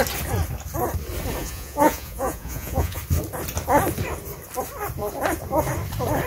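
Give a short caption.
Five-day-old Rhodesian Ridgeback puppies squeaking and whimpering while they nurse, many short high calls one after another.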